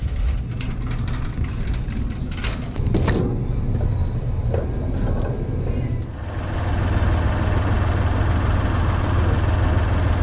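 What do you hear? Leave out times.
Shopping cart pushed along, its wheels rumbling and its wire basket rattling with many small knocks.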